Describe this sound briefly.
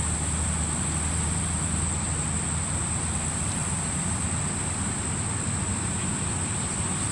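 Steady outdoor ambience.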